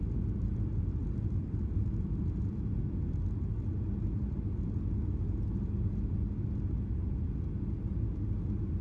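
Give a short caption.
Steady low rumble of CFM56-7B jet engines and rushing air inside the cabin of a Boeing 737-800 on approach to landing, with its flaps extended.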